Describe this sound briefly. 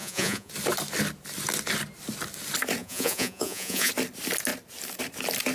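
Slime pressed and squeezed by hand, crackling and popping.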